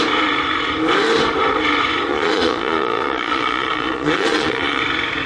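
A car engine revved hard in short blips, about five times, each climbing quickly in pitch and falling back to idle between.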